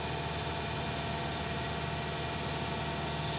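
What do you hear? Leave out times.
Kubota DC105X combine harvester's diesel engine running steadily while the machine stands parked.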